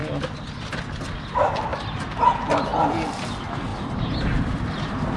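Roadside background of faint voices over a low rumble. A passing bus rises to a louder hiss in the last couple of seconds.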